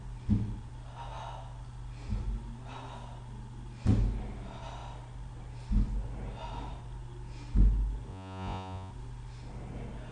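A person breathing hard in rhythm while doing a repeated Pilates abdominal exercise, with a dull low thump about every two seconds and a steady low hum underneath.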